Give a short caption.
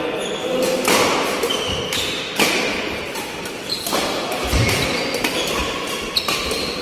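Badminton rally in a large echoing hall.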